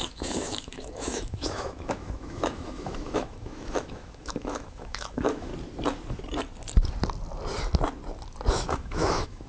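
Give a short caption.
A person eating spicy kimchi with rice: crunchy biting and chewing.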